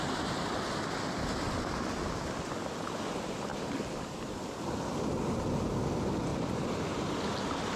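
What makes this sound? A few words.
waves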